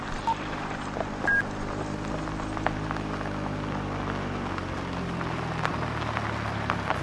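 Film countdown leader beeps: two short beeps about a second apart at the start, then a single higher beep about a second in, over a steady low drone of several held tones.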